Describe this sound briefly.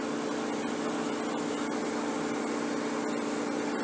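A motor running with a steady, unchanging hum.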